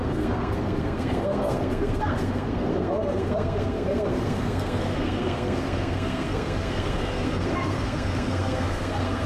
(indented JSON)
{
  "title": "Hôtel de Ville L. Pradel, Lyon, France - Métro lyonnais",
  "date": "2003-09-30 13:40:00",
  "description": "Près du distributeur de ticket dans le métro . Arrivée départ des rames, bruits du distributeur pas des passants. Extrait CDR gravé en 2003.",
  "latitude": "45.77",
  "longitude": "4.84",
  "altitude": "182",
  "timezone": "Europe/Paris"
}